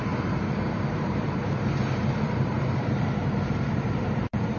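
Steady engine and road noise heard from inside a moving car's cabin, with a low hum underneath. The sound cuts out for an instant about four and a half seconds in.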